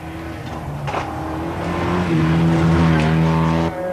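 Rally car engine at high revs on a gravel stage, holding a steady pitch and growing louder as the car approaches. The sound cuts off abruptly just before the end.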